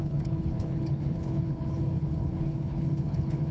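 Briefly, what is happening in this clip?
Airbus A319 cabin noise while taxiing, its CFM56 engines at idle.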